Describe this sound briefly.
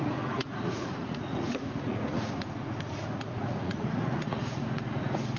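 Long knife chopping into the husk of a young coconut on a wooden chopping block.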